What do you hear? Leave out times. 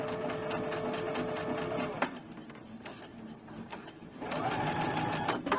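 Domestic electric sewing machine stitching a seam through quilting cotton.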